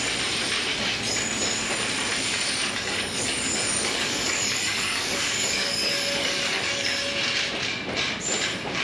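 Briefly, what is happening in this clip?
JNR Class EF65 electric locomotive hauling empty flat wagons past at close range.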